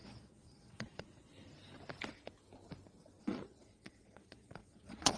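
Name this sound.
marker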